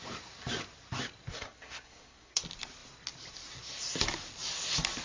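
Hands smoothing rayon fabric on a table make about five soft rustling swishes, and there is a sharp click a little before halfway. Near the end a gravity-feed steam iron is pressed and slid over the fabric with a hiss of steam.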